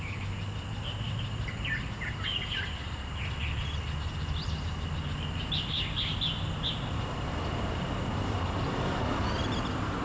National Chi Nan University, Taiwan - Bird calls
Bird calls
Zoom H2n MS+XY